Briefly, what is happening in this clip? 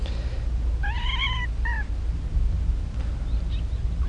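Domestic cat meowing.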